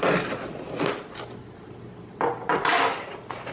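Table knife cutting through the label seal on a cardboard box, with scraping strokes and a sharp click about a second in. Near the end the cardboard flaps are pulled open with louder rustling and scraping.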